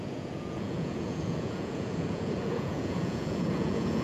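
Rumble of an approaching diesel-hauled passenger train, growing steadily louder as it nears.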